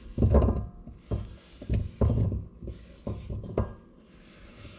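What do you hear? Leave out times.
Diced raw potato cubes scraped off a wooden cutting board and dropping into a stainless steel pot, a run of knocks and thumps.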